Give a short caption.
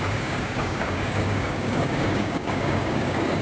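Automatic 08B roller-chain production line running: a steady, dense metallic clatter of the machines and of steel roller chain running through them.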